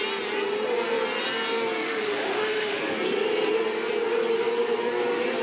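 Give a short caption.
Several 600cc micro sprint cars racing, their 600cc motorcycle engines running at high revs. The pitch wavers up and down continuously as the cars lift, accelerate and pass through the turns.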